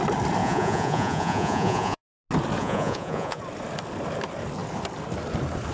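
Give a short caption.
Tube well outlet pipe gushing water under pressure into a concrete tank, a steady rushing, with a plastic can being filled in the stream.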